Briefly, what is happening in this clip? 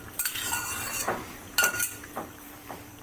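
Metal utensils clinking and scraping against an aluminium cooking pot as fried fish is slid in from a steel bowl and a metal spatula moves it through the curry.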